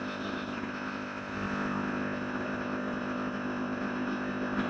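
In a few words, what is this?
electrical hum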